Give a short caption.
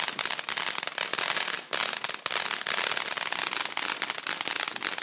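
Dancing Fireworks DXF015 cylindrical ground fountain burning: a continuous rushing hiss from its spark jet, thick with dense crackling pops.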